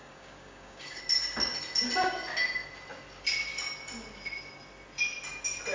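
Glasses and dishes clinking, starting about half a second in, in several clusters of strikes that each ring briefly.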